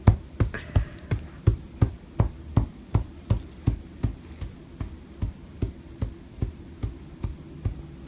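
A small dog's tail wagging against the bedding, a steady run of soft thumps about three a second.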